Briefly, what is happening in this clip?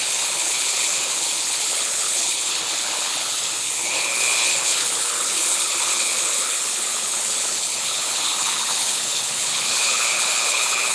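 Corded drill spinning a MaxShine hard-bristle carpet brush, scrubbing a wet, degreaser-soaked grooved rubber swim platform. The sound is steady: a hiss of bristles on the surface under a motor whine that wavers in pitch.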